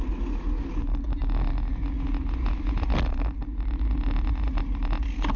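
Wind rumbling over the bike-mounted camera's microphone, with tyre and road noise from a road bike riding along a paved bike lane. There are two short knocks, a little past halfway and near the end.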